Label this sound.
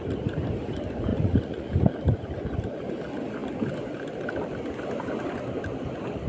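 wind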